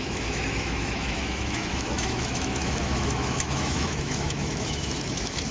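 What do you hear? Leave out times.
An egg paratha sizzling in oil on a large flat iron tawa, a steady crackling fry, with street traffic behind it. A few sharp clicks.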